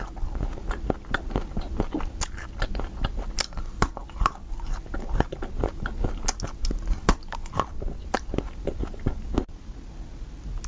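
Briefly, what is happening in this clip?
Close-miked biting and chewing of frozen ice cream bars, with many sharp crunching bites.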